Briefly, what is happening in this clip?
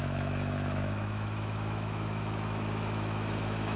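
Farmtrac 60 tractor's diesel engine running while it works a rotavator through the soil.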